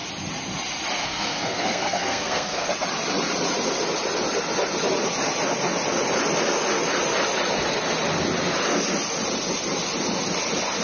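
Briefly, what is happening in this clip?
Pressure-washer jet spraying water into a foam-covered engine bay, rinsing the foam off.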